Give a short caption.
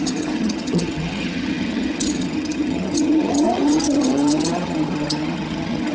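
Light, irregular clicks and scrapes of a snap-off utility knife and thin wires being handled.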